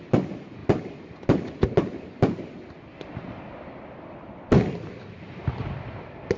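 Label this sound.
fireworks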